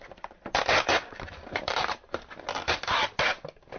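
Paper lid being peeled off a Peyang instant yakisoba container at close range: loud crinkling and scraping in several bursts, around one, two and three seconds in.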